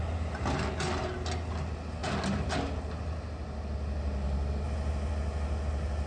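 Hyundai 210 crawler excavator's diesel engine running steadily as the machine digs with its bucket in wet soil. A few sharp metallic clanks come about one second and two seconds in, then only the engine drone.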